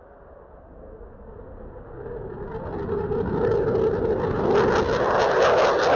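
JASDF F-15 Eagle fighter climbing out on afterburner. The roar of its twin afterburning turbofans grows steadily louder as it nears, and harsh crackling comes in over the last few seconds.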